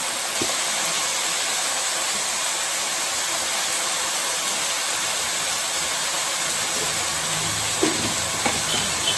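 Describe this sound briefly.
Mutton sizzling in oil in an aluminium pot, a steady hiss.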